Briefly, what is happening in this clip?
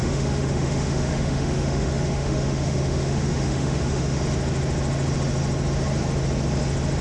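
Helicopter in flight: a steady, loud drone of rotor and engine, with a strong low hum over a broad rushing noise that does not change.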